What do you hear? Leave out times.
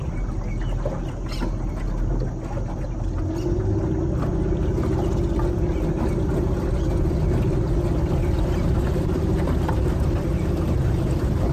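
A boat motor runs steadily with water rushing past the hull.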